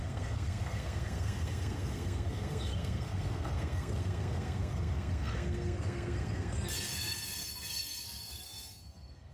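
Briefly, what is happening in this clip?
A manifest freight train's cars rolling past with a steady low rumble of wheels on rail.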